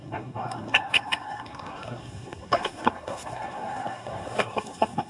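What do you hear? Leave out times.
Young gamecocks in their pens clucking softly, with scattered light clicks and scratches.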